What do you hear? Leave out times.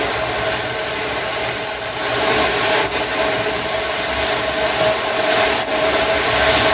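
Ashford drum carder being cranked, its wire-toothed drums spinning and brushing fibre in a steady whirring hiss with a faint steady tone.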